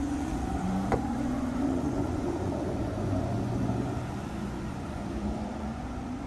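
Road traffic on a busy street: car engines passing and pulling away, their hum rising in pitch, with a short sharp knock about a second in.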